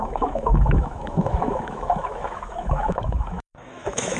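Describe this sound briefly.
Muffled underwater sound picked up by an action camera carried through a submerged cave: a dull churning and sloshing of water, with soft knocks from the swimmer's movements.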